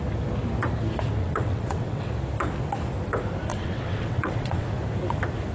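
Celluloid-style table-tennis balls clicking off bats and tabletops in two rallies played at once, a quick irregular string of sharp ticks.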